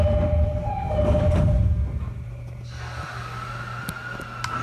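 209-series train's door chime, a descending two-note chime repeated about once a second, over low rumble and thuds from the sliding doors. About three seconds in it fades to a faint steady whine.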